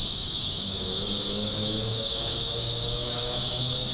Soundscapes > Nature
Evening Ambience with Cicadas
Field recording of cicadas with light traffic in Gaithersburg, Maryland. Recorded using a RODE microphone and TASCAM recorder in August 2023.
cicadas, field-recording, summer, nature, rode, tascam, evening